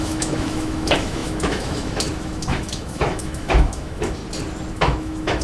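Soft separate clicks, roughly two a second and not quite even, over a faint steady low hum.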